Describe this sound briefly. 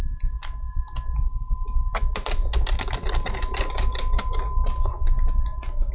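Irregular small plastic and metal clicks and taps from handling a laptop's CPU fan assembly as it is dropped into place in the open chassis, with low bumps of the hand against the laptop and work surface.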